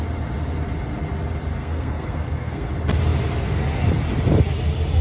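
Steady low rumble of a car ferry under way: the vessel's engine drone mixed with water noise. It gets a little louder about three seconds in.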